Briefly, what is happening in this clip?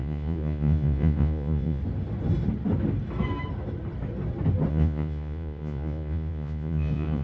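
Sunrise Express sleeper train running, heard from inside a sleeper compartment: a steady low rumble with scattered irregular clicks and knocks from the running gear.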